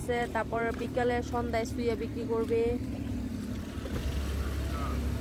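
Yellow commuter minibus engine running with a steady low rumble that comes in about four seconds in as the vehicle draws close. Voices talk over the first half.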